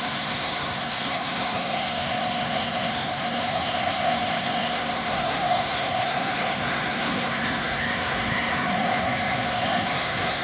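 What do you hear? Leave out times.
Airbus H135 P3 helicopter running on the ground with its rotors turning: the steady whine of its twin Pratt & Whitney PW206B3 turboshaft engines over a loud, even rush of rotor and exhaust noise.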